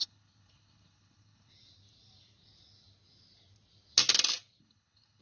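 Small polished tumbled crystal stones clicking against each other in a cupped hand: one quick rattle of many small clicks about three and a half seconds in, lasting under half a second.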